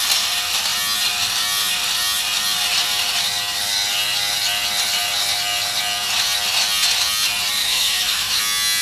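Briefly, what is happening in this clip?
A few light handling clicks.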